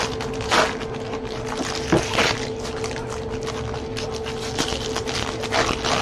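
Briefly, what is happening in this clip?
Foil trading-card pack wrappers crinkling and tearing as packs are opened by hand, in an irregular run of crackles and rustles, over a steady faint hum.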